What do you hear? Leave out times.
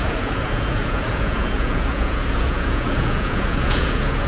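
Street noise dominated by the low, steady rumble of heavy diesel engines running.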